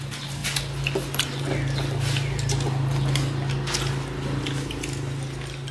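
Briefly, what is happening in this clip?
Chopsticks clicking against porcelain rice bowls as people eat at a shared table.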